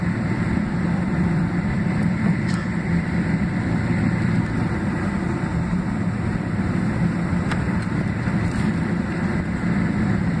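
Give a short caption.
Steady cabin noise inside a taxiing Boeing 767-300ER: its two General Electric CF6-80C2B6 turbofans run at low taxi thrust, a steady low hum under an even hiss. A few faint clicks are heard along the way.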